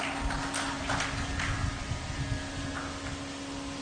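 A quiet pause in amplified speech: a steady low electrical hum, with a few faint, irregular clicks in the first two seconds.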